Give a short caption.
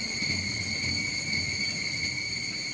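Steady, high-pitched insect drone: one unbroken held tone with overtones above it.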